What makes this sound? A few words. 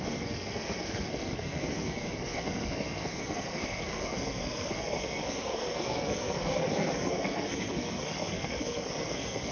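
freight train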